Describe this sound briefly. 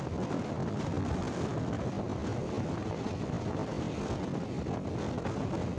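Wind rushing over the microphone, mixed with the steady running noise of a passenger train's coaches on the track, heard from an open coach doorway.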